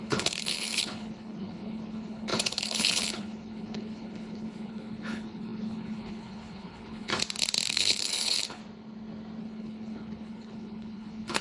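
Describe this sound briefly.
Bodywork tools at work over a steady low hum.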